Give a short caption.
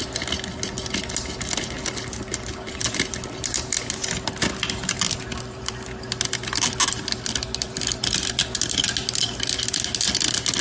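Small hard-plastic toy parts of an I-Dog pup's head being handled and fitted together by hand.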